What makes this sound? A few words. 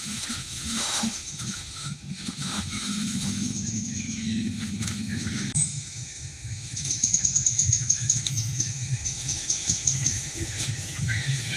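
ambience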